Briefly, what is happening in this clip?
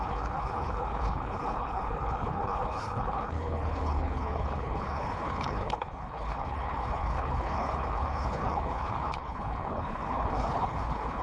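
Steady rush of wind and road noise from a bicycle riding at speed, with motor traffic running on the bridge lanes alongside.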